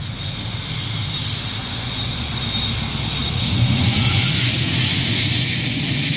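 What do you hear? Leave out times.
Recorded F-14 Tomcat jet takeoff with afterburner played through the display's loudspeaker.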